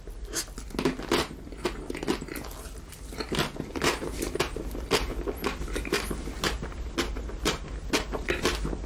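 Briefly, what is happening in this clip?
Close-miked chewing of a mouthful of chocolate layer cake.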